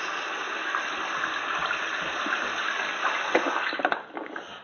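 Bathroom sink tap running in a steady gush, turned off about four seconds in, with a few light knocks as it stops.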